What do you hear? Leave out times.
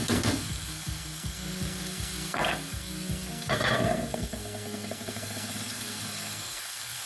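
Stir-fry filling of onion, shrimp, grated carrot and mushrooms sizzling steadily in a frying pan as raw minced meat is added.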